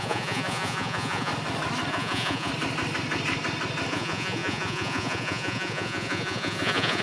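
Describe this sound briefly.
An engine running steadily at idle, with a fine rapid pulse and a few faint clicks on top.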